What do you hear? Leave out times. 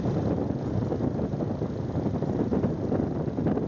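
Steady engine hum of a moving road vehicle.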